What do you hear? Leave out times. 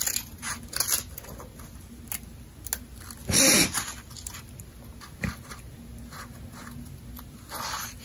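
Scissors snipping through folded, glued printer paper in short, scattered cuts, with paper rustling as it is handled.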